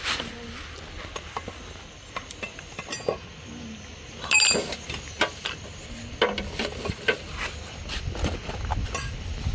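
Cooking utensils clinking and knocking against metal pots and dishes in irregular handling sounds. One loud clink about halfway through rings on briefly.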